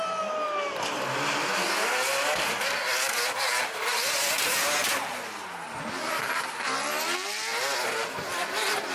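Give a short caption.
Nissan GT-R (R35) drift car's engine revving hard through a drift, its pitch repeatedly swooping up and down as the throttle is worked, over sliding, squealing tyres.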